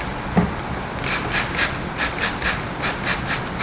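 Hair-cutting shears snipping through a mannequin's hair in a quick run of about a dozen short, crisp cuts, roughly five a second, with a soft knock about half a second in.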